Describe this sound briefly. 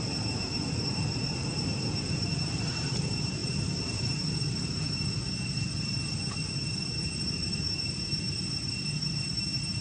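Steady outdoor background noise: a low rumble with a constant high-pitched whine held on one pitch above it, unchanging throughout.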